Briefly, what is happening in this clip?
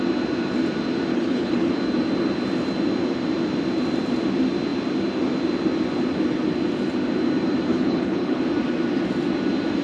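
Boeing 747-8F freighter's four GEnx turbofans running at low taxi power.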